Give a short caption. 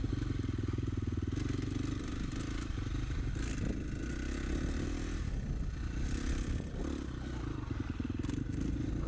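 KTM 350 SX-F's single-cylinder four-stroke engine running under a varying throttle as the bike rides a dirt motocross track, its pitch rising and falling. Short clatters of dirt and stones come from under the tyres.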